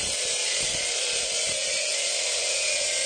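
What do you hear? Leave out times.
Electric angle grinder's cutting disc slicing through galvanised steel cable trunking, cutting notches for an offset bend.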